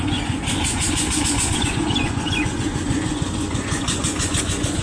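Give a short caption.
Small stationary engine at a well-boring rig running steadily with a fast, even exhaust beat.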